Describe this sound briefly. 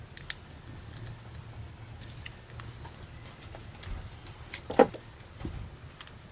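Scattered small clicks, taps and light rattles of a compact camera's plastic and metal body parts being handled and pried apart with a small screwdriver.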